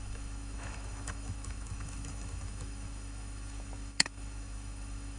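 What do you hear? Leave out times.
Computer mouse and keyboard clicks.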